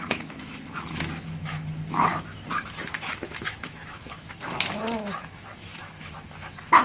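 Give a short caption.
Pit bull puppies play-wrestling, with scattered short whines and yips.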